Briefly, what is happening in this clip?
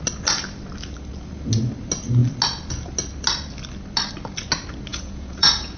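Spoon and fork clinking and scraping on a plate during a meal.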